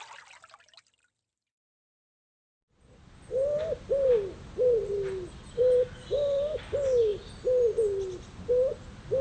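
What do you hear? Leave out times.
A brief burst of noise.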